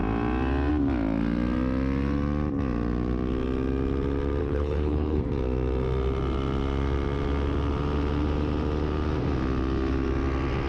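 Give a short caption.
Two Honda single-cylinder motorcycles, a CB300 and a Tornado 250 with a Protork exhaust, accelerating at full throttle side by side from a rolling start.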